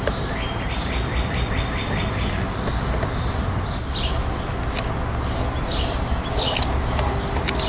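Outdoor background with a steady low rumble and a bird chirping and trilling faintly. A few light crackles come from vinyl tint film being handled and pressed onto the taillight.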